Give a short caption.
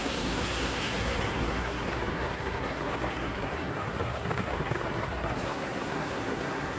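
Heavy rain pouring onto a paved street.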